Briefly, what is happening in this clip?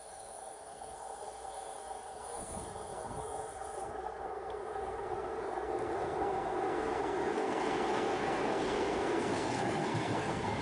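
VL10 Soviet 8-axle DC electric freight locomotive approaching and running past.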